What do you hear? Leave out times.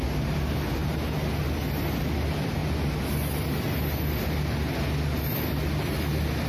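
Passenger train rolling along a station platform: a steady low rumble and hum.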